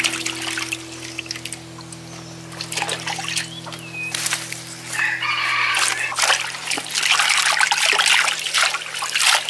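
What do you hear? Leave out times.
Water splashing and pouring in a metal basin as vegetables and mushrooms are washed, with small knocks and clicks from handling them.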